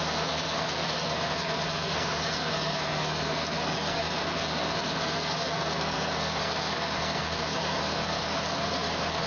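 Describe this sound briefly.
1934 Packard Eight's straight-eight flathead engine starting cold after six weeks parked, with no priming.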